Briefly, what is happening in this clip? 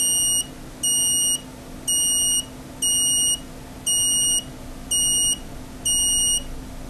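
Small beeper on an ESP8266 Wi-Fi LED clock, still covered with tape, sounding its meal-time alert.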